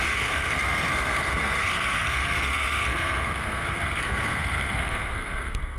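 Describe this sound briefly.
Loud, steady wind rushing over the camera's microphone as a skydiver glides under an open parachute canopy.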